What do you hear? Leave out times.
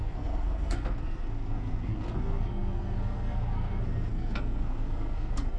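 Tractor engine running steadily, heard from inside the cab while the tractor reverses and lines up with a cultivator and seed drill hitched behind. A few sharp clicks sound over the engine's hum.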